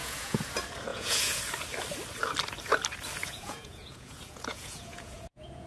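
Water hitting the hot oil in a metal wok of vegetable curry, the sizzle fading, while a flat metal spatula stirs and scrapes against the pan with scattered clinks.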